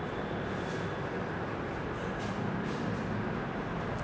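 Steady rushing background noise with a low hum underneath, even in level throughout, with a few faint light scratches near the top.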